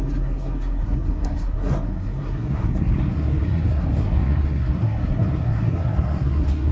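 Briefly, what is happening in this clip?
A steady hum and low noise on a station platform.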